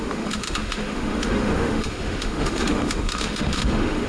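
Mountain bike rolling along a dirt trail: a steady low rumble of tyres and wind, broken by scattered sharp clicks and rattles, in two clusters about half a second in and again around three seconds in.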